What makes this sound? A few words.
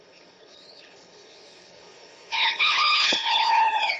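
rooster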